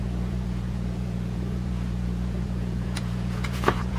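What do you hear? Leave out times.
Steady low background hum throughout.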